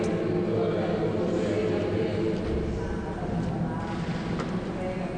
Cannaregio, Venice, Itálie - Campo San Marcuola
Liturgy in the San Marcuola on Easter and accordeonist in front of the Church
Venezia, Italy, 22 March